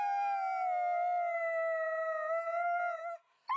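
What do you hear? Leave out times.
Siberian husky howling close up.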